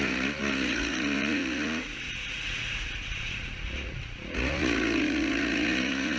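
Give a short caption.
Dirt bike engine revving up through the gears and backing off, over and over, heard from a helmet-mounted camera; the pitch climbs in repeated steps and falls away when the throttle comes off.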